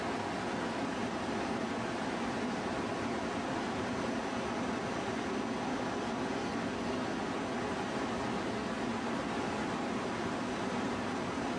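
Steady, loud hum of the rooftop air-conditioning units of a Shinkansen train standing at the platform.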